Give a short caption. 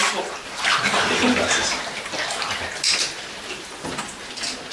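Water sloshing and splashing in an indoor baptistery tank as people move in it, with a few sharper splashes.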